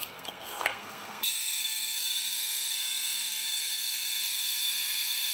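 A pen scratching lines onto a wooden block, then, from about a second in, a band saw running steadily with a high whine and hiss as its blade cuts through the wooden knife-handle blank.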